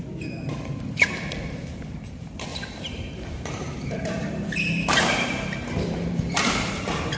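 Badminton rally: rackets striking the shuttlecock, with one sharp crack about a second in, plus the thuds of players' footwork.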